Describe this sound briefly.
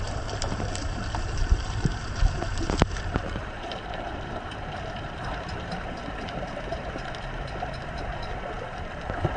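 Underwater ambience: muffled water noise with scattered crackling and a low hum.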